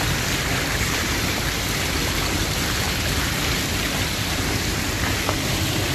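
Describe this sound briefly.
Steady splashing of water from a swimming-pool fountain.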